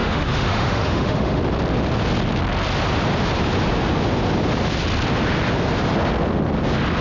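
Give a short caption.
Freefall wind rushing over a camera microphone: a loud, steady buffeting roar that does not let up.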